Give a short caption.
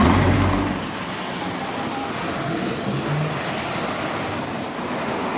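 Diesel engine of a vintage AEC Regent III double-decker bus running.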